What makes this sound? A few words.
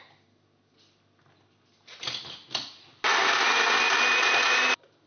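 blender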